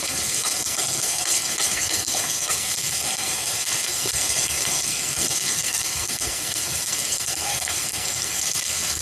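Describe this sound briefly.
Sliced red onions sizzling in oil in a steel pan over a wood fire, a steady hiss dotted with frequent sharp crackles. A spoon stirs and scrapes them in the pan.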